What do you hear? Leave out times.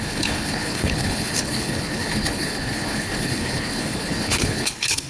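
Automatic through-hole component insertion machine running.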